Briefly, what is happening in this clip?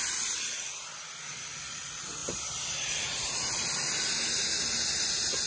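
Compressed air hissing steadily from an air line while inflating a tire whose bead has not seated and charging a bead seater tank.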